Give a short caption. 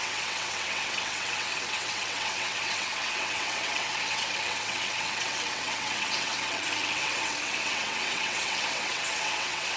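Aquarium filter and pump running, with a steady rush of moving water over a low hum.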